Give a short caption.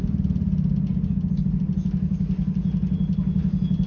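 Diesel engine of a London bus heard from inside the saloon, a loud drone that the title likens to a motorbike.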